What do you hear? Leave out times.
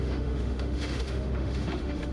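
Kobelco SK160 excavator running steadily, heard from inside the cab: a low diesel rumble with a steady whining tone. A handful of sharp clanks come at irregular intervals as the bucket and thumb work.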